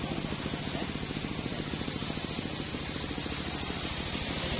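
Chainsaw engine idling steadily, with a high hiss that grows louder near the end.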